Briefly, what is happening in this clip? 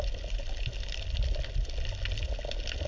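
Underwater ambience recorded with the camera submerged: a steady low rumble and hiss of moving seawater, scattered with faint clicks and crackles.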